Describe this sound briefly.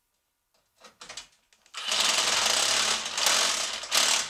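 Cordless power driver running a sheet-metal screw into the heater's outer shell.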